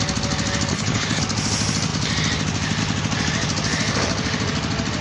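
Small motorcycle engine running steadily with a rapid, even pulse.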